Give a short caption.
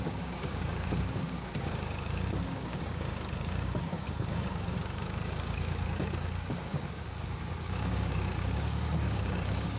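Massey Ferguson 260 Turbo tractor (Millat-built) diesel engine running under load while it hauls a loaded sand trolley, with the engine note rising and falling.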